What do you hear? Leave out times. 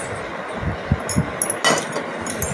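Small stainless-steel vessel clinking and knocking as oil is poured from it onto a stone grinding slab.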